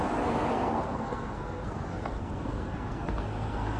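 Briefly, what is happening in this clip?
Road traffic: motor vehicles passing over a steady rushing noise.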